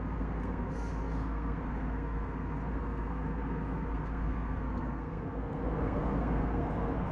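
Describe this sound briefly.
Steady cabin drone of an Airbus A321neo at cruise: engine and airflow noise heard inside the cabin, with a few faint ticks.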